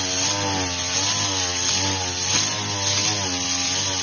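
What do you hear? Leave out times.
Engine-driven brush cutters running and cutting grass and weeds, the engine pitch rising and falling as the throttle and load change with each swing.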